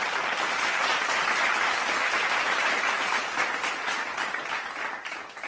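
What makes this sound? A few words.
applause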